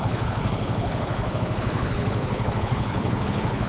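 A 2014 Honda CB150R's single-cylinder engine idling steadily.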